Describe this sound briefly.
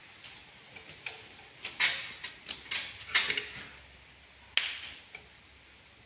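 Hand caulking gun clicking and clacking as its trigger is squeezed again and again to push sealant from a tube along an aluminium window frame. The clicks come irregularly.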